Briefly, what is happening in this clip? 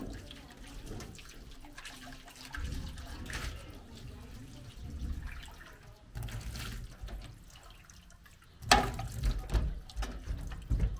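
Dishes being washed by hand at a stainless steel kitchen sink: tap water running and splashing over a bowl, with scattered knocks and clatter as dishes are handled in the sink.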